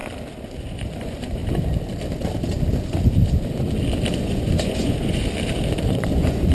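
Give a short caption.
Mountain bike riding down a dirt and leaf-covered trail.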